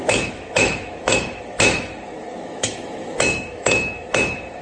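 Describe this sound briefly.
Hand hammer striking a hot square steel bar on an anvil to forge a taper.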